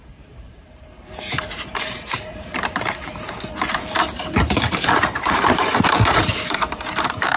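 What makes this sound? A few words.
plastic packaging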